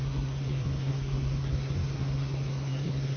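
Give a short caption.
Helicopter in flight heard from inside the cabin: a loud, steady drone with a strong low hum.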